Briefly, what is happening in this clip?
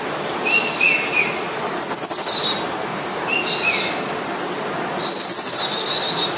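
Birds chirping.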